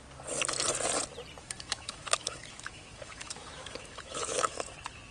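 Slurping spoonfuls of a runny jackfruit and coconut-milk dessert, twice, with small scattered clicks and taps between.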